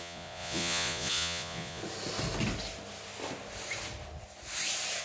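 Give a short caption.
An interior door being handled and swung open, with several clicks and knocks from its handle and latch over a rustle of handling.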